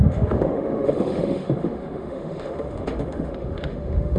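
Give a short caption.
Skateboard wheels rolling over concrete, a rough steady rumble that eases off as the board slows.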